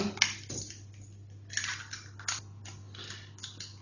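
Eggshells being cracked and broken apart by hand over a stainless steel mixing bowl: a run of short, sharp crackles in the second half.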